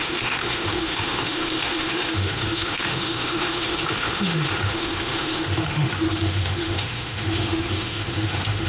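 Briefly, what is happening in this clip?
Kitchen faucet running steadily into the sink as raw steak is rinsed under the stream, with occasional small clicks from handling the meat and its plastic packaging.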